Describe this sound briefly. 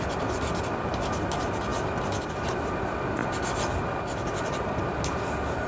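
A pen writing on a lined paper notebook: a run of faint, quick scratchy strokes as words and figures are written, over a steady background hiss.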